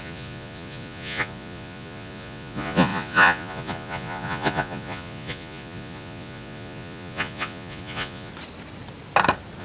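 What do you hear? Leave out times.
Hands handling a smartphone box and its packaging: scattered clicks, taps and short rustles of cardboard and plastic.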